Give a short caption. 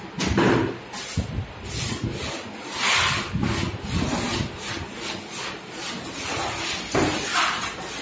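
Putty knife scraping wall putty across a cement wall in repeated strokes, an irregular run of short scrapes with a few longer drawn-out ones.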